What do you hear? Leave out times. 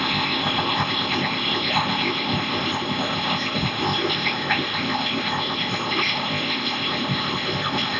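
Flexwing microlight trike in steady cruise: the even drone of its engine and pusher propeller mixed with a rush of airflow.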